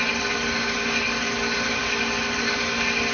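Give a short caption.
Film projector running: a steady mechanical whir with several fixed tones that does not change.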